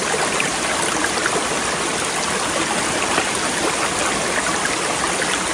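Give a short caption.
Shallow stream running steadily over rocks.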